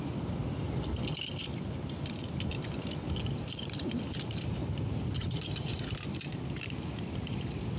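Small die-cast toy cars clicking and clacking against each other as a hand handles them, in irregular bunches of sharp taps, over a low wind rumble on the microphone.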